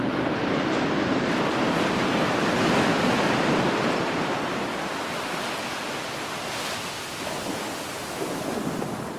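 Ocean surf rushing: a steady wash of breaking waves that swells to its loudest about three seconds in and then slowly eases off.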